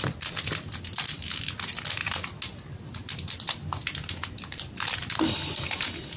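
Foil Pokémon booster pack wrapper crinkling and tearing as it is worked open by hand: a quick run of small crackles and rustles, with a brief lull about two and a half seconds in.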